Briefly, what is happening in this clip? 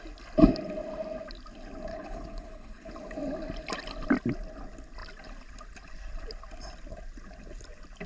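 Muffled underwater sloshing and gurgling of seawater, heard through a submerged camera, with scattered knocks on the camera.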